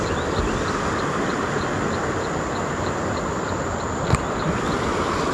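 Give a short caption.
Steady rush of moving creek water and wind on the microphone.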